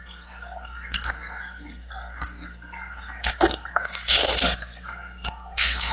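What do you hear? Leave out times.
Close-up mouth sounds of a person eating chicken from a bowl of chicken soup with her fingers: wet lip smacks, sucking at the fingers and chewing, in short separate bursts with quiet gaps between.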